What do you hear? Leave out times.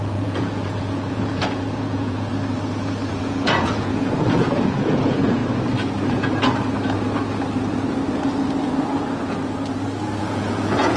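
Machinery running with a steady low hum.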